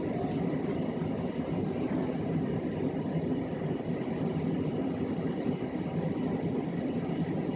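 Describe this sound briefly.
Steady drone of an airliner's engines and rushing air, heard from inside the passenger cabin at a window seat.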